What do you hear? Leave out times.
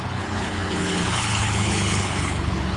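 Chevrolet Colorado pickup's engine running steadily.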